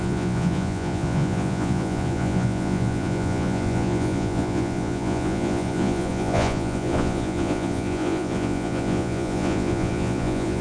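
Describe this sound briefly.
Rail bike's steel wheels rolling along the track with a steady rumble, with a sharp clack now and then as they pass over rail joints.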